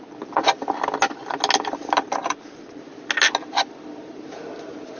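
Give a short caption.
Steel parts of a vintage Anchor hand plane being taken apart on a wooden bench: irregular sharp clinks and clacks as the blade, chip breaker and lever cap are set down and a screwdriver works on the frog screws.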